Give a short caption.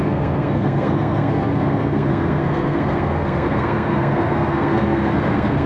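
Tram running along its track, heard from inside the car: a steady rumble of wheels on rail with a low hum and occasional faint clicks.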